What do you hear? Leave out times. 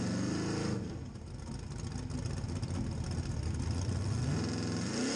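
Rock bouncer buggy's engine revving hard over and over as it climbs a steep dirt hill, heard from on board. The pitch rises and falls with each stab of the throttle, with short breaks where the throttle is lifted.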